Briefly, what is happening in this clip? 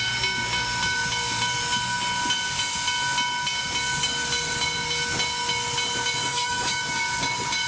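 Pennsylvania Railroad 643, an 0-6-0 steam switcher, hissing steam steadily, with several steady high tones over the hiss.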